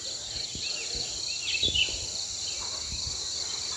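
A faint, steady insect chorus: a continuous high-pitched trill. A few short chirps come just before two seconds in, with some low thumps.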